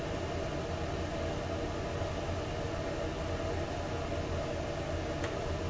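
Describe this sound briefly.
Steady machine drone: a constant low hum with a higher steady whine over a noisy rush, unchanging and unbroken.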